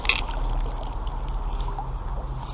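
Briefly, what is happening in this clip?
Magnet-fishing rope being hauled in by gloved hands out of canal water, with rustling handling noise and a few sharp clicks.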